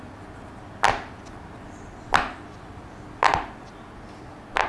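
Silicone pop-it fidget toy's bubbles being pressed in by fingertips, each giving a sharp, loud pop. Single pops come about a second apart, the later ones in quick pairs.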